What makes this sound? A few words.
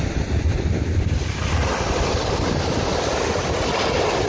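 sea waves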